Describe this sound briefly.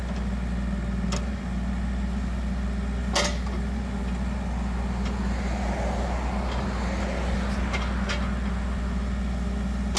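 The 1.6 L three-cylinder diesel of a Wacker Neuson EZ38 mini excavator runs steadily while the boom, arm and bucket are worked hydraulically. The sound swells at times and is broken by a few sharp clanks.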